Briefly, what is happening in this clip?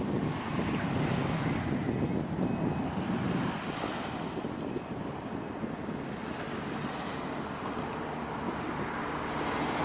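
Wind buffeting the microphone in uneven gusts, over the steady noise of road traffic going by.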